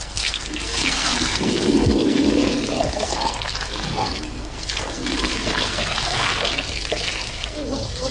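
Water splashing and rushing as it is poured from a bucket into a brass water pot, with voices talking in the background.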